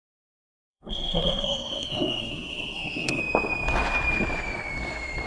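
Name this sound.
fireworks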